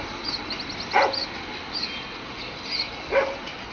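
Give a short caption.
Three short yelping calls.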